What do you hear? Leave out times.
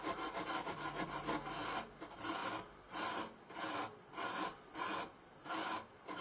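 A small hand blade rasping back and forth into soft kiln insulation board, cutting a recess around the oven's door opening for the high-temperature rope seal.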